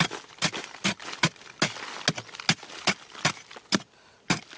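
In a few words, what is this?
machete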